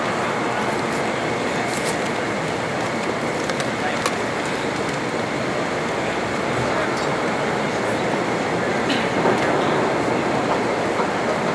E 42nd St, New York, NY, USA - Grand Central Terminal at night
Grand Central Terminal, Main Concourse, at night.
United States, 5 April 2022